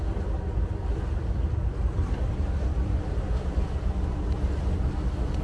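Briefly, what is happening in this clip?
The Sea Ray Sundancer's twin MerCruiser 7.4-litre V8 inboard engines running steadily under way, a low rumble, with wind buffeting the microphone and water washing along the hull.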